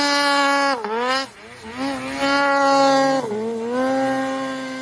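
Snowmobile engine revved hard in repeated throttle pulls. Each pull holds at high revs, with short drops in pitch between them. The last long pull grows slowly fainter near the end.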